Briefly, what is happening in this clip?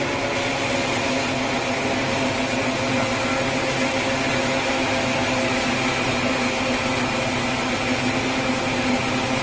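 Band sawmill running, its blade sawing lengthwise through a large log.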